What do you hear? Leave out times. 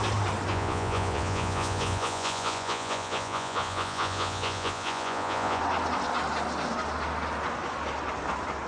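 Victorian Railways R class steam locomotive hauling its train away.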